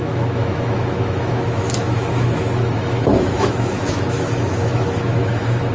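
A steady low hum with one sharp knock about two and a half seconds in.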